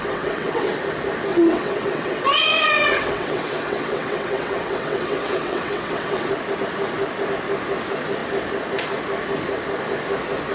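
A domestic cat gives one short meow about two and a half seconds in, just after a brief faint sound; otherwise only a faint steady background hum.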